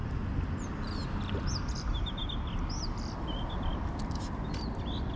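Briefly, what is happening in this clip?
Small birds chirping in short, high notes, some in quick runs of three or four, over a steady low rumble of wind on the microphone.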